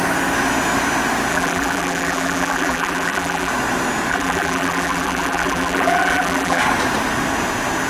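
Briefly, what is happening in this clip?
YCM Supermax 4-axis CNC vertical machining center running its program without cutting.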